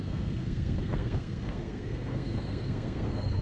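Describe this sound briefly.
Motorcycle engine running under way as the bike picks up speed, with wind noise buffeting the microphone.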